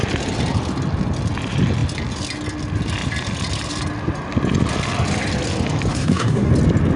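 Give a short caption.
Road traffic going by on a highway.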